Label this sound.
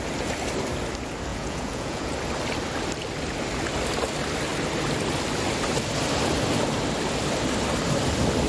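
ocean surf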